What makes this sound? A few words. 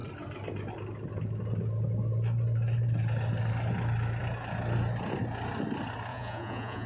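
tractor engine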